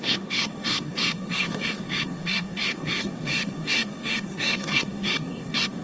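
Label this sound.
bird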